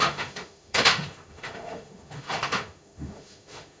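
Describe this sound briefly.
Irregular knocks and rattles of parts being handled on an opened embroidery machine.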